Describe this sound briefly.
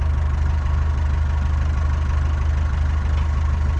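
Massey Ferguson tractor's Perkins 4.203 four-cylinder diesel running steadily at idle.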